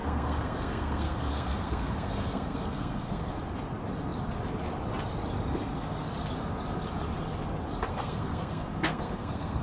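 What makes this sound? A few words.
cat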